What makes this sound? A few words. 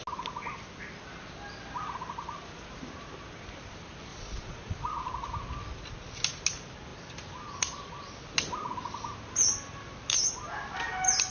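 twigs snapping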